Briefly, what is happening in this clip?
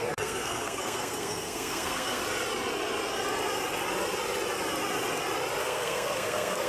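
Hand-held gas burner torch, fed by hose from a gas cylinder, burning steadily as a loud rushing noise.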